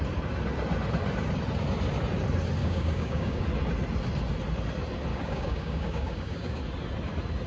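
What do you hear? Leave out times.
Freight train passing: boxcars and tank cars rolling by, a steady rumble of wheels on the rails.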